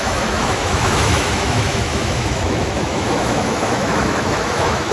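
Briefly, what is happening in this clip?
Ocean surf breaking and washing over the rocks of a jetty, a steady rush of noise.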